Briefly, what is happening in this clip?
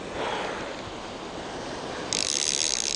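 Surf washing on the beach.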